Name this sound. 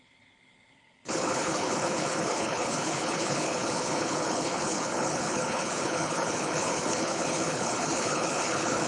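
hovercraft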